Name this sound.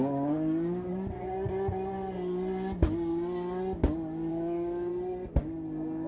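race car engine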